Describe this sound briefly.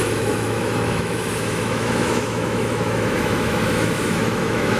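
Steady low engine rumble from distant machinery under an even outdoor background noise, with no sharp events.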